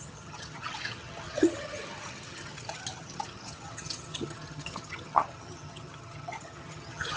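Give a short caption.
Water splashing as macaques swim and paddle in a pool: scattered small splashes and drips.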